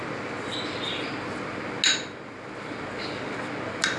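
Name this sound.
pastry brush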